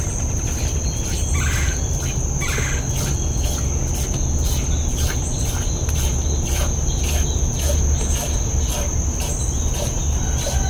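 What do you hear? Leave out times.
Steady high-pitched drone of insects in summer vegetation.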